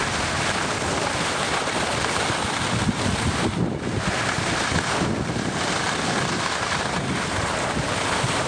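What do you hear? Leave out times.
Wind buffeting the camera's microphone: a steady, loud rush of noise with a few brief dips.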